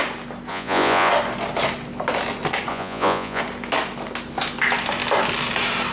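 Cardboard toy box being opened and a clear plastic packaging tray slid out of it: a string of irregular crinkling, rustling and scraping noises with sharp clicks between them.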